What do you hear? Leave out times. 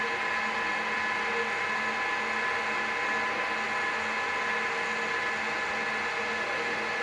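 TOS FN20 milling machine running under CNC control.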